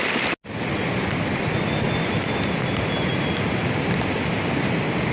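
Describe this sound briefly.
Steady rain falling, with scattered sharper drop ticks.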